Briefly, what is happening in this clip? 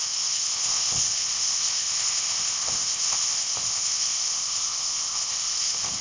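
Green peppers frying in hot oil in a pan, a steady high sizzle. A few soft taps along the way as tomato slices are laid into the pan.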